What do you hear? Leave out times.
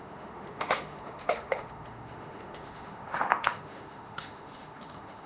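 Stiff printed card pieces of a pull-back toy plane kit being handled and pushed together.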